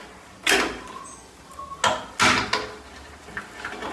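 A stapler opened out flat driving large staples into cardboard on a wooden picture frame: four sharp clacks, two of them close together about two seconds in.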